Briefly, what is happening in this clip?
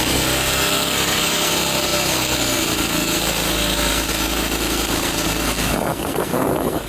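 Small outboard motor running steadily on a sailing catamaran.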